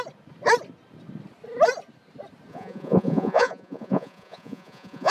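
A yellow Labrador retriever giving about six short, high-pitched barks and yelps at irregular intervals, excited by a dolphin swimming alongside the boat.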